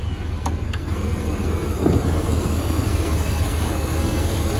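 GMC heavy-duty work truck's gasoline V8 idling steadily and quietly, with a single click a little under a second in.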